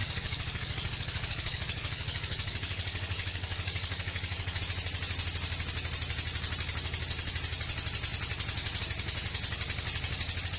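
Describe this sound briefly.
Band sawmill sawing lengthwise through a large log, running steadily: a low drone from the machine's drive under the higher hiss of the blade in the wood.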